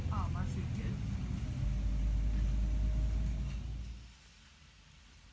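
Low, steady rumble of a bus in motion heard from inside the cabin, dropping away sharply about four seconds in.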